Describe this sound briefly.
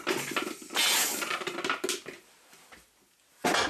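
Scattered knocks and clatter of tools and a bench vise on a wooden workbench.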